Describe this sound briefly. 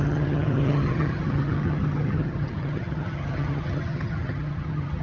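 Street ambience of motor scooters and cars riding past with a steady low engine rumble, and passers-by talking in the background.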